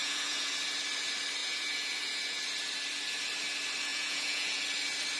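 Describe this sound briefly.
Electric heat gun running steadily, its fan motor humming under a high rush of air, as it warms filler on a fibreglass boat hull that has stayed tacky in the cold.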